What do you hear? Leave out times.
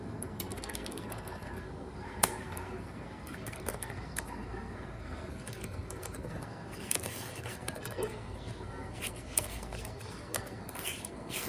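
Irregular, scattered key clicks from typing on a Lenovo laptop keyboard, faint over a low steady hum.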